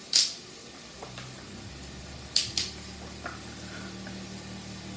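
Asparagus spears being snapped by hand, a crisp crack at each break where the woody stalk end gives way: one about half a second in, then two in quick succession near the middle. Under the snaps runs a faint, low, steady hum.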